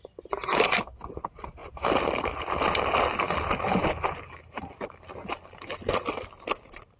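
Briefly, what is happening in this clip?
Dry leaf litter and twigs crunching and rustling as a macaque handles a stick and moves on the forest floor.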